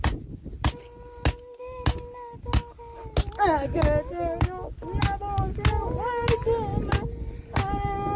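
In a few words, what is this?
hammering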